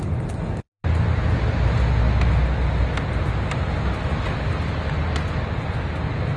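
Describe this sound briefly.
City street ambience: a steady low rumble of traffic with scattered sharp ticks.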